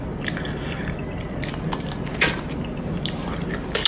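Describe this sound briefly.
Close-miked chewing of pork hock and rice: wet, irregular mouth clicks and lip-smacks.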